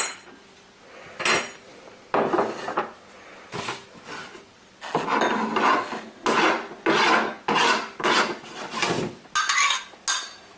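Chef's knife blade scraping chopped garlic across a plastic cutting board, a quick run of scrapes about two a second in the second half, with ringing metal clinks at the start and near the end.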